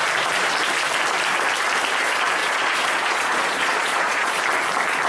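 Audience applauding: steady, dense clapping from a seated crowd.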